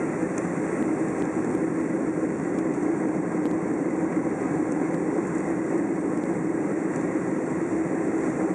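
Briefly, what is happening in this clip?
Steady cabin noise inside a Boeing 767 on its approach, heard from a window seat over the wing: the even drone of the engines and rushing airflow, with a strong low hum.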